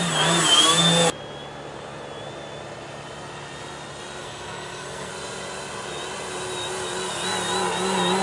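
Motor and propeller of a radio-controlled Extra 260 aerobatic model plane in flight, a whine whose pitch wavers up and down. It is loud at first, drops off sharply about a second in, then grows steadily louder again as the plane comes back.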